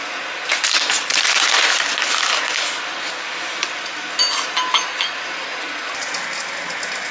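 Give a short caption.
Kitchenware being handled.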